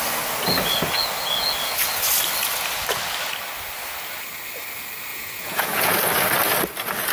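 Canoe paddling on still water with faint paddle knocks and a small bird calling a few short high notes about half a second in. From about five and a half seconds in, a much louder dense crackling and splashing sets in as the aluminium canoe and paddle break through thin ice.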